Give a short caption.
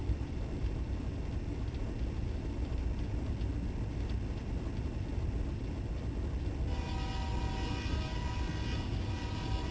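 Diesel locomotive running with a steady low rumble.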